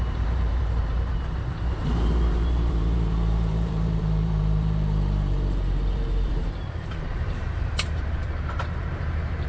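Cummins ISX diesel engine of a 2008 Kenworth W900L heard from inside the cab while the truck is driven. The engine note gets louder about one and a half seconds in, sinks slightly, then drops back about six and a half seconds in, as with a gear change while slowing. A sharp click comes about seven and a half seconds in, with a fainter one soon after.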